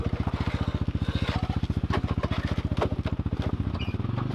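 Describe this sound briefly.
Quad ATV engine running with the throttle rising and falling as it hauls a loaded trailer over wooden planks laid across an ice heave, with crunching ice and knocks from the planks.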